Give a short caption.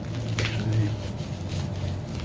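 Bubble wrap rustling and crinkling in the hands as a small item is unwrapped, with a few sharp crackles.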